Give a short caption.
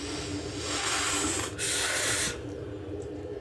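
Two long hissing noises.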